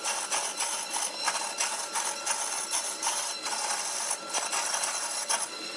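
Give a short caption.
Wood lathe running with a hand-held turning tool cutting and scraping a spinning wooden blank: a continuous rough, chattering scrape of steel on wood over the machine's steady hum.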